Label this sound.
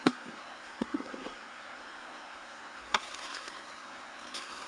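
wood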